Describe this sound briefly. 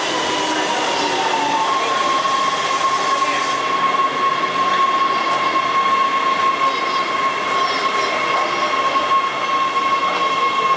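LA Metro heavy-rail subway train of Breda A650 stainless-steel cars running along an underground station platform.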